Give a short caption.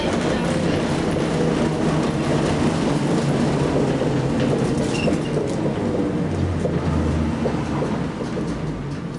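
Gotha-built tramcar heard from inside the saloon while running along street track: a steady rumble of wheels on rail and running gear with a low hum and some clickety-clack.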